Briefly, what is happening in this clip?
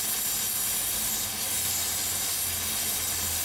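Narrow-gauge Double Fairlie steam locomotive standing with steam hissing out steadily around its bogies.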